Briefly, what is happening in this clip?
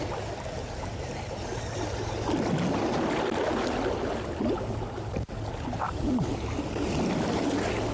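Small waves lapping and sloshing against a stone seawall.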